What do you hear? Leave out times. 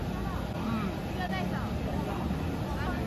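Busy street-market ambience: a steady low rumble under faint chatter of passers-by.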